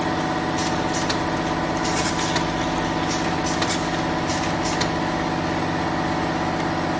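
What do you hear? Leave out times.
Automatic four-wheel bottle capping machine and conveyor running: a steady mechanical hum made of several steady tones, with frequent sharp clicks in irregular clusters.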